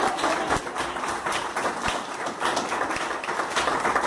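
Church congregation clapping their hands, many irregular claps overlapping into applause.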